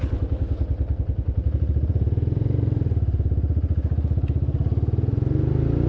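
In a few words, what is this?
motorcycle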